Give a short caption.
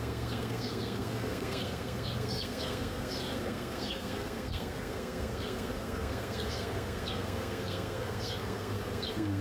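A honeybee colony buzzing in an open hive box: a steady low hum of many bees.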